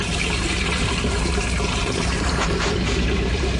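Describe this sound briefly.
Water trickling and dribbling over the steady low hum of an idling boat motor, with a few sharp knocks from handling gear in the boat.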